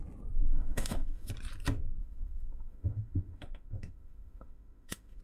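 Adhesive tape being pulled off a roll: a rasping peel starting about half a second in and lasting roughly a second and a half, then light clicks and ticks of handling.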